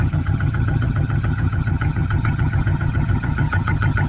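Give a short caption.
Single-cylinder diesel engines of Kubota two-wheel walking tractors chugging with an even beat.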